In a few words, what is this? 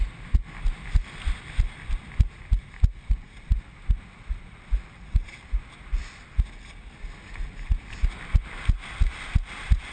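footsteps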